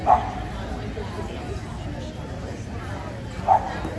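A dog barking twice, a short bark about a third of a second in and another near the end, over steady background chatter.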